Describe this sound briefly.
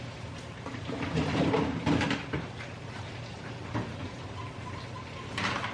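Kitchen handling noises as a pizza is taken out to serve: an appliance or cupboard door and dishes knocking and clattering, a handful of sharp bumps spread through, over a steady low hum.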